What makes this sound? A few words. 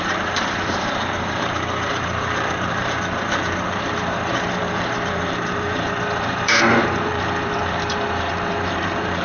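pipe threader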